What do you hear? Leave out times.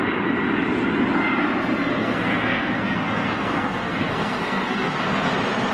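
Jet engines of an Airbus A320 on final approach passing close overhead.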